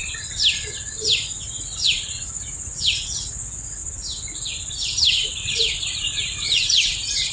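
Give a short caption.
Small birds chirping and calling in quick trilled bursts over a steady, high insect drone.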